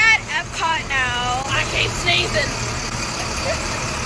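A girl's high-pitched wordless voice: a quick rising squeal at the start, then a longer sliding note about a second in, over a steady low rumble.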